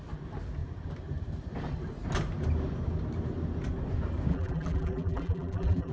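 Electric trolley car running along the track: a steady low rumble of wheels on rail, with scattered sharp clicks, the loudest about two and a half seconds in.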